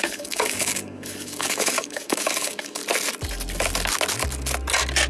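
Plastic-bagged rolls of clear nano tape being handled and set into a clear acrylic bin: the bag plastic crinkles, and there are many sharp clicks and knocks of plastic against plastic.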